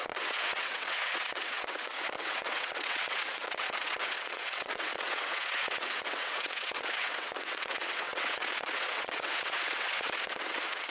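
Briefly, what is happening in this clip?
Aerial fireworks bursting in a continuous barrage, a dense, unbroken crackling and popping of many small reports with no pause.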